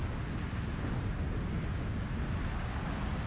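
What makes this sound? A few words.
wind and surf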